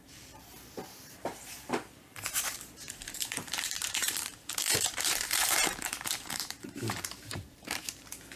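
Plastic wrapper of a trading-card pack being torn open and crinkled, a run of crackling from about two and a half to six and a half seconds in. A few light clicks come before it.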